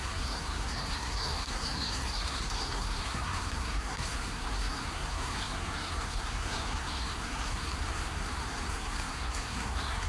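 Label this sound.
ambient noise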